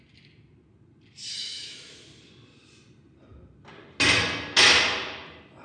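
A forceful exhale of effort, then two heavy impacts about half a second apart, as weights are dropped onto the floor after a set.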